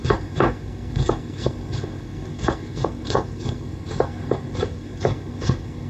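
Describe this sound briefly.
Chef's knife chopping a green pepper on a wooden cutting board.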